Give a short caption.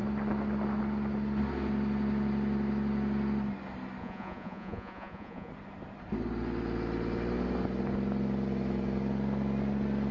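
John Deere 7230R tractor's six-cylinder diesel engine running steadily under load while pulling a boom sprayer.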